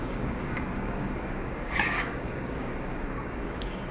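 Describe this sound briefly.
A serving spoon clinks and scrapes lightly against a large aluminium pot as thick chicken gizzard and liver curry is spooned in.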